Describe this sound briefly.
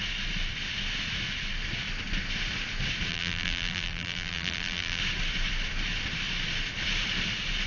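Steady wind rush and road noise on a camera mounted outside the front of a moving car, with a low rumble underneath.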